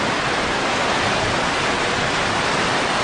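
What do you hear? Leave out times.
Heavy rain falling steadily on garden foliage, a dense even hiss.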